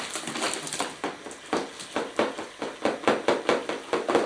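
A quick run of sharp knocks, about four a second, growing louder toward the end.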